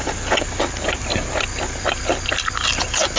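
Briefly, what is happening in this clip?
Close-up eating sounds: chewing and lip smacking, with irregular sharp clicks throughout.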